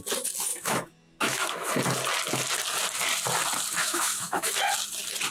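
Clear plastic wrapping crinkling and rustling as it is handled and pulled off studio stand parts, with a brief pause a little over half a second in.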